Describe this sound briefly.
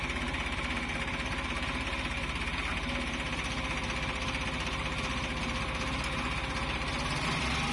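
Tractor's diesel engine running steadily while it powers a rear-mounted hydraulic loader.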